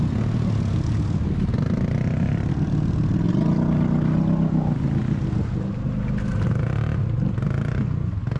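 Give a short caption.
ATV engine running under changing throttle while being ridden, its pitch rising and falling, with a few sharp knocks.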